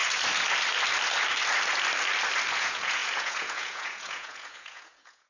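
Audience applauding, a dense patter of many hands clapping that dies away over the last couple of seconds.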